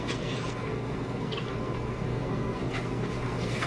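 Steady low hum and hiss of room noise, with a few faint clicks and a sharper tap just before the end.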